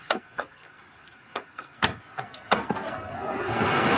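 A series of sharp clicks and knocks as a ratchet and the engine's rubber air-intake hose are handled and pulled loose under the hood, followed by a rushing noise that swells near the end.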